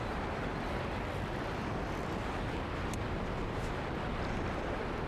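Strong wind buffeting the camera microphone on rough sea: a steady, loud rumble with no pauses.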